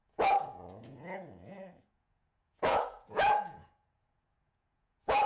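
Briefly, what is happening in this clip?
A dog barking.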